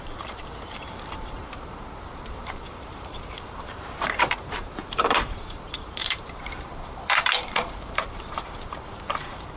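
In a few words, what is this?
socket wrench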